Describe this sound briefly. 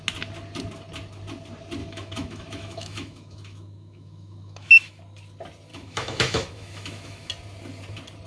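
Hotpoint front-loading washing machine in its main wash: the motor turns the drum and soapy water and laundry slosh and patter inside it. A low hum runs throughout.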